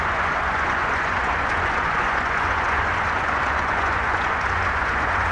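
Cricket crowd applauding steadily: a sustained wash of clapping for a batsman reaching his half-century.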